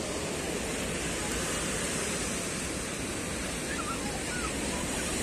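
Rough Mediterranean surf: high waves breaking and washing over the shore rocks and concrete blocks, a steady rushing wash.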